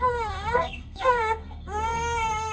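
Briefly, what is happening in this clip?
A baby girl crying in a series of long, high-pitched cries with short breaks between.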